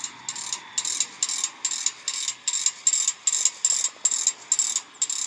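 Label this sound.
jet engine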